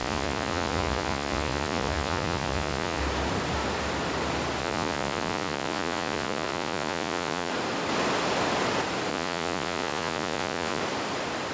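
Steady rush of falling water from a small waterfall, swelling a little about seven and a half seconds in and easing slightly near the end.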